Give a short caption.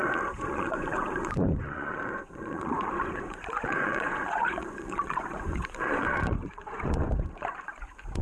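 Water splashing at the surface.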